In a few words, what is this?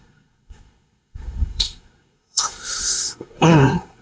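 cough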